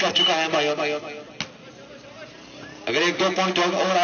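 A male commentator speaking in two stretches, one at the start and one from about three seconds in, with a single sharp knock in the quieter gap between them.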